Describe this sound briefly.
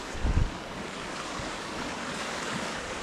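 Fast-flowing river in spate rushing steadily below a footbridge.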